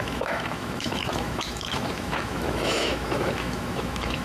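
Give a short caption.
Close-miked chewing and wet mouth sounds of a person eating spaghetti, with many short, sharp clicks spread irregularly throughout.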